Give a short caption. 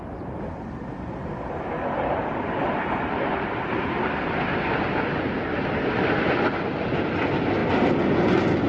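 Jet noise from a formation of T-50B jets flying past in an aerobatic display.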